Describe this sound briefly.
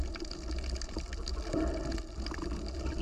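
Water sloshing and gurgling around the camera, rising and falling irregularly.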